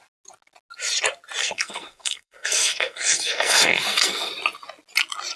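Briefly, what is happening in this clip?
Close-up, wet chewing and lip-smacking mouth sounds of a man eating a handful of rice and smoked pork.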